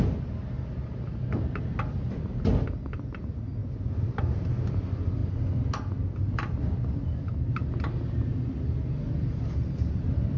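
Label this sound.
hammer tapping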